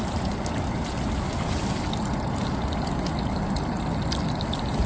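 Water trickling and sloshing on a small fishing boat, over a steady low rumble, with a few faint light clicks.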